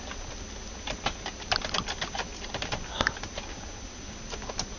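Typing on a computer keyboard: a run of irregular key clicks starting about a second in, over a steady low hum.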